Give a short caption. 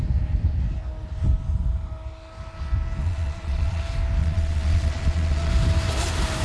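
AquaCraft Revolt 30 RC mono boat's water-cooled 1800kV brushless motor and metal propeller running flat out across the water: a steady high-pitched whine that dips, wavers and swells again as the boat turns and passes.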